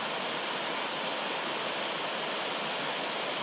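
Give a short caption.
Rocky woodland stream flowing over small cascades between boulders: a steady, even rush of water that does not change.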